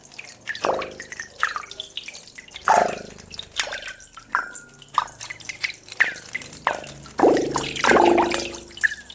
Largentière, France - Strange pipe
Pipes are always my favourite objects in underground mines. You can manipulate it whatever you want, it will do different sounds everytime. That's why since a year now, I'm especially researching mining pipes. This one is fun, like many other. It's a vertical pipe, buried in the ground. At the bottom, there's water. I put microphones inside the pipe (about one meter) and I'm droping very small gravels.
Pipes are all my life ;-)